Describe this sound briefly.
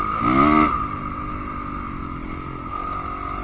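Enduro dirt bike engine running under way.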